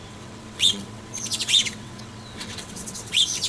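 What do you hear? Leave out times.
House finches chirping.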